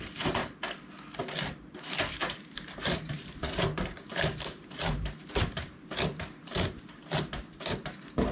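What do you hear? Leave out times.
Large lump of mixed slime being squeezed, folded and stretched by hand, giving a quick, irregular run of sticky clicks and pops.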